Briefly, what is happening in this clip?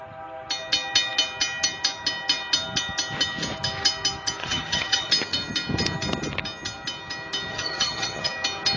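Distant freight locomotive sounding its Nathan K3LA three-chime air horn for the crossing.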